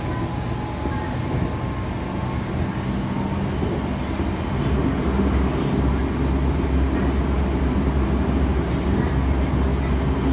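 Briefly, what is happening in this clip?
Running sound inside a Tokyo Metro 07 series electric train.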